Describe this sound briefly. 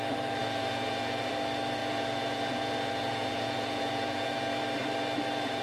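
Cocoon Create (a rebadged Wanhao Duplicator i3) desktop 3D printer running a print: a steady mechanical whine of several tones at once, from its stepper motors and cooling fans, with the tones shifting slightly now and then as the head changes moves.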